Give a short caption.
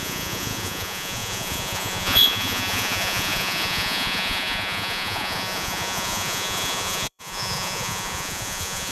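Street traffic on wet roads, a steady hiss of tyres and engines, with vehicle horns honking.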